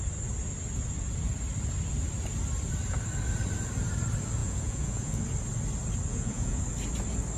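Steady, high-pitched insect drone over a low, even rumble.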